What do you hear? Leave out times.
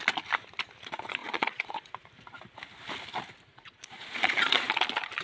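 Dry coconut husks, shells and palm fronds rustling and knocking as they are prodded and shifted with a metal rod.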